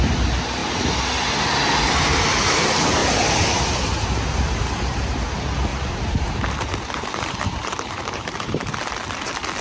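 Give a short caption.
Steady rain pattering on the street.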